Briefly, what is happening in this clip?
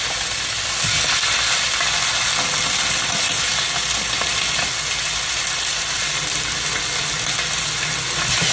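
Chicken pieces frying in hot oil in a pan: a steady sizzle that starts abruptly as the chicken goes in, swelling louder a few times as the pan is stirred or more pieces are added.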